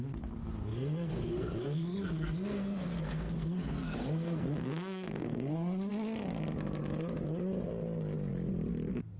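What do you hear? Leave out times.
Rally car engines revving hard through the gears on a gravel stage, the pitch climbing and falling back at each gear change, with gravel noise from the tyres. Several cars go past in turn.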